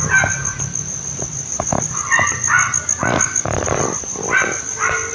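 Forest wildlife: a steady, high, pulsing insect trill with about eight short animal calls over it. A few clicks and louder rustles, most of them about three seconds in.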